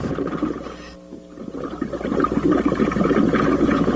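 Scuba diver's exhaled air bubbles gurgling, heard underwater. They die away about a second in, then build up again.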